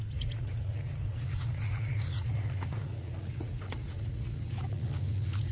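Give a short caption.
Scattered knocks, clicks and rustles from a long-handled catch net being worked inside a wood-and-wire-mesh quail pen.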